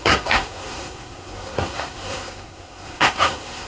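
Sneakers stepping and pivoting on a wooden parquet floor: three pairs of short, soft knocks about a second and a half apart, as the kicking foot is lifted and set back down.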